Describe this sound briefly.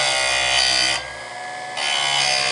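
Buffalo Corp. ECSS electric chainsaw sharpener: its motor whines steadily while the grinding wheel is lowered onto the chain's cutters again and again. Each pass brings a harsh grinding noise and a dip in the motor's pitch, which recovers as the wheel lifts.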